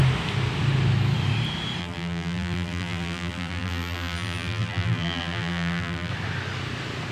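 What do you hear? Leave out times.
A low rumble that swells and fades in gusts.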